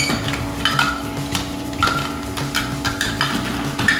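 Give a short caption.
Battery toy vacuum cleaners running with a steady motor hum.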